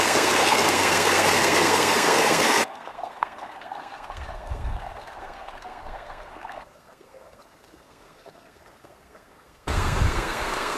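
Shallow mountain creek running over rocks: a steady rush of water that cuts off abruptly about two and a half seconds in, leaving only faint water sound, then comes back about nine and a half seconds in with a few low thumps.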